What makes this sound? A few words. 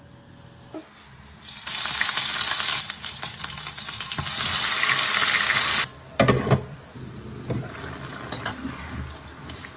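cooking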